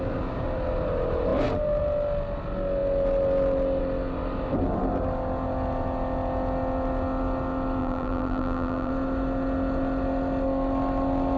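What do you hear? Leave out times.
Ferrari 812 GTS's naturally aspirated 6.5-litre V12 through a Novitec exhaust, heard from the driver's seat.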